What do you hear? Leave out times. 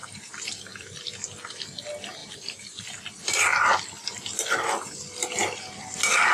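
Chicken leg pieces deep-frying in hot oil in a karahi: a steady bubbling sizzle.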